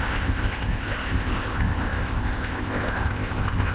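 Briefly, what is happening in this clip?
Wind rushing over the microphone of a mountain bike rider's camera at racing speed, a steady low rumble with small clicks and rattles from the bike over the trail.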